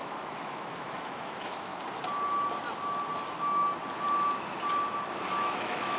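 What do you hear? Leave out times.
A vehicle's reversing alarm beeping.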